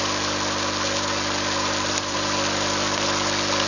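Small aquarium air pump running with a steady hum, with a fizzing hiss of air bubbling into the tank water, which is frothing. The pump sits on a piece of cloth to damp its noise. A faint click about two seconds in.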